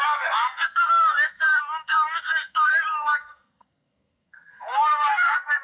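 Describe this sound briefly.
A voice talking over a phone's loudspeaker, thin and tinny, with no deep tones. It comes in bursts.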